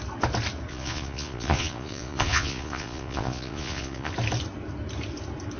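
Hands kneading raw pork collar slices in a wet soy-and-oil marinade in a stainless steel bowl: faint, irregular wet squelches and small clicks.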